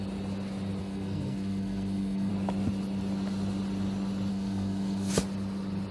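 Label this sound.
appliance hum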